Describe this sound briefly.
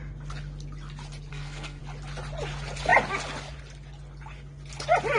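A dog yipping and whining excitedly in three short bursts while splashing about in a paddling pool full of foamy water, over a steady low hum.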